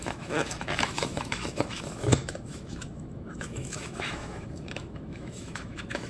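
Cardboard packaging being handled: soft rustling and scraping of the box and its inserts, with scattered small taps and clicks and one sharper click about two seconds in.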